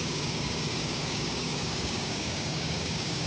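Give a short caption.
Grain cleaning machine running with grain flowing across its sieve deck: a steady mechanical rushing noise with a low hum underneath.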